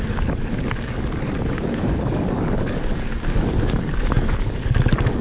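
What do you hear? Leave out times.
Wind buffeting the microphone while a Santa Cruz Bronson mountain bike rolls down a loose gravel trail, its tyres running over small stones with scattered clicks and rattles from the bike.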